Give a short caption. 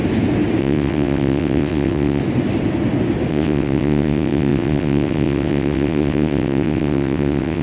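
Steady low roar of ocean surf breaking along a rocky shore.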